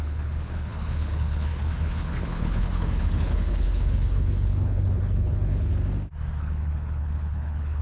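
Steady low outdoor rumble with a hiss, cutting out briefly about six seconds in.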